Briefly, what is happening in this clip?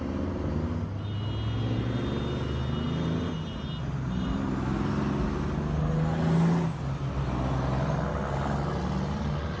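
Loaded dump truck's Detroit Series 60 diesel engine pulling away.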